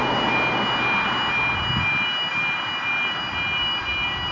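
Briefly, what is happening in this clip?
Birds chirp in a quiet spell.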